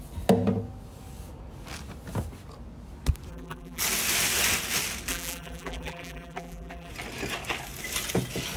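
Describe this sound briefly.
Handling noise from a phone being moved about and propped up: scattered knocks and rubbing.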